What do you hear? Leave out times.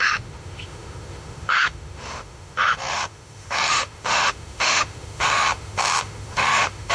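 Great blue heron calling.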